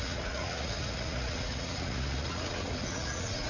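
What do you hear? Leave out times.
Toyota AE86's 4A-G four-cylinder engine idling steadily.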